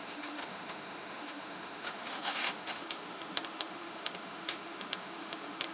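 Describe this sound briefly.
Light metallic clinks, taps and scrapes of an expanded-steel mesh grate being handled, fitted into a steel can and laid on a steel welding table.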